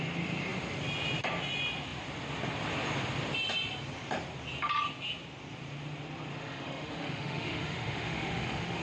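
Steady street traffic: engines of passing vehicles running with a constant low hum, mixed with background voices. A few sharp metallic clinks ring out about one and a half seconds in and again around three and a half to five seconds in.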